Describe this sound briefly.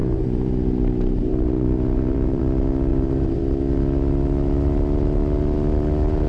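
Yamaha R15M's single-cylinder engine running through an SC Project aftermarket exhaust while riding.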